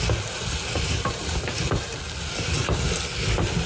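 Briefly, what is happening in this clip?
Hand-cranked cast-metal meat grinder crushing crunchy onion-ring chips: a dense, steady crackling crunch as the crumbs are forced through the plate.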